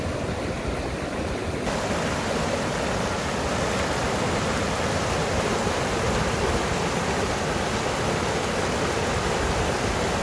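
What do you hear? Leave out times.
Small mountain river rushing over rocks: a steady noise of flowing water.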